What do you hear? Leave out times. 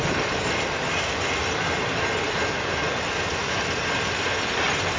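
Freight train of flatcars loaded with continuous welded rail rolling steadily past: a constant wheel-on-rail rumble with a light clickety-clack.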